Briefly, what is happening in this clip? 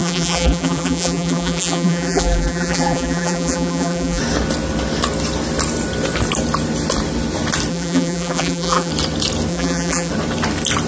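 Close-up chewing and biting of street tacos on corn tortillas: wet mouth sounds with scattered small sharp clicks. A steady low hum runs underneath.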